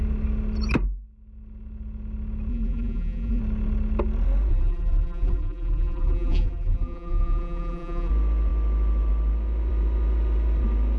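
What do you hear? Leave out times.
Caterpillar 297C compact track loader's diesel engine running steadily under load as it drives.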